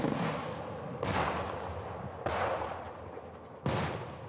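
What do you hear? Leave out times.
Pirotecnica Cavour daytime salute shells bursting overhead in an irregular string of sharp bangs, each with a short crackling tail.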